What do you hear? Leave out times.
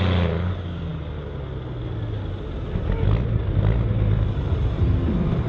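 Scania 114G 340's 11-litre six-cylinder diesel pulling a weight sledge at full load, its pitch sinking slowly as the sledge's drag builds.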